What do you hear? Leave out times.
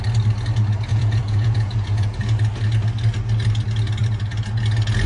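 1968 Dodge Charger R/T's V8 idling through its dual exhausts just after starting, a steady lumpy rumble.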